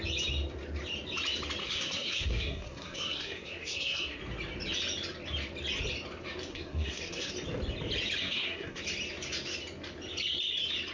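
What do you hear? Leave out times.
A group of budgerigars chattering and chirping continuously in quick, high warbling notes, with a few low thumps.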